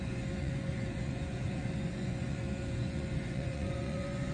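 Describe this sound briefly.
A steady engine drone that holds one level throughout.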